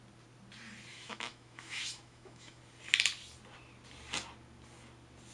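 A sheet of squared paper being folded and creased by hand, fingers rubbing and sliding along the folds in several short strokes, the loudest about two and a half seconds in, over a faint steady hum.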